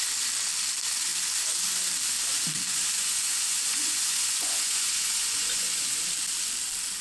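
Thick slices of beef tongue sizzling steadily in a small black pan on a tabletop burner, with a single light click about a second in.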